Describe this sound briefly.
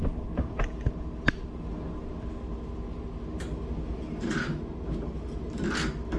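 Tongue-and-groove pliers clicking and scraping on a shower valve's metal stem and cartridge, in scattered sharp clicks, over a steady low hum.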